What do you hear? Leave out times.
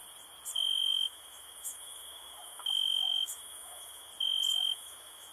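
Crickets chirping at night.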